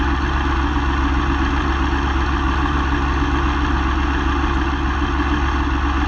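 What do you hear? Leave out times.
2005 Yamaha R6's inline-four engine idling steadily.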